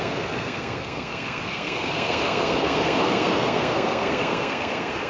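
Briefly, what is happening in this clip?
Ocean water noise: a rushing wash, like surf, that swells and fades slowly.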